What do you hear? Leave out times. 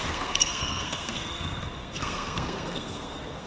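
Badminton rally: rackets striking the shuttlecock with a few sharp cracks.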